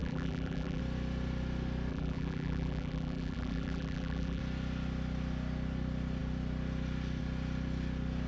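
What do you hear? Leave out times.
Steady motor hum with a rush of air: the furnace's blower, a salvaged microwave impeller fan, running and forcing air into the fire.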